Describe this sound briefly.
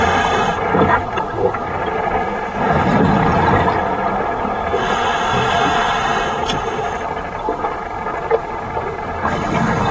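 Scuba diver breathing through a regulator underwater.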